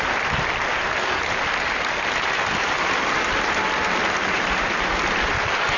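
Spectators clapping steadily, applause for a goal, with a few shouting voices joining near the end.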